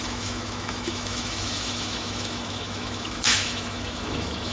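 Honey bubbling and sizzling softly as it is drizzled into a hot pan of popcorn on an induction hob, over a steady low hum. One sharp click comes about three and a half seconds in.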